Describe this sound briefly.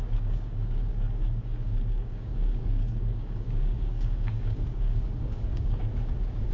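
Steady low rumble of riding a bicycle along an asphalt street: wind buffeting the microphone and tyre and road noise, with a few faint ticks.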